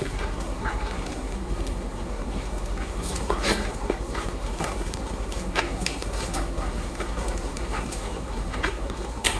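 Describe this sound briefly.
Wet mouth sounds of juicy East Indian mango flesh being eaten off the skin: scattered short squishes and smacks over a steady background hum.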